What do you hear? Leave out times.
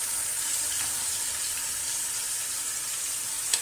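Yogurt-marinated chicken frying in hot oil in a kadai: a steady sizzling hiss that eases slowly.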